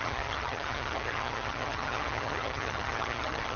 Rohrbruchpark, Berlin - river Wuhle flow
river Wuhle, walking upstream
(SD702, SL502 ORTF)
Berlin, Germany, 9 March 2018